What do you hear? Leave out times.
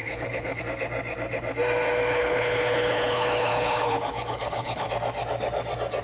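Model steam locomotive's DCC sound system blowing a chime steam whistle in a series of long and short blasts.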